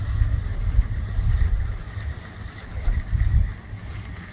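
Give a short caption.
Tropical outdoor ambience: a steady high-pitched insect drone.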